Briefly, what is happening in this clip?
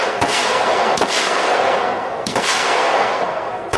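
Consumer fireworks cake firing: a string of sharp reports over a continuous rushing noise.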